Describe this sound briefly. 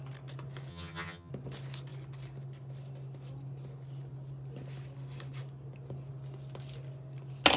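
A kitchen knife and hands working pie dough on a worktop: scattered light scrapes and taps.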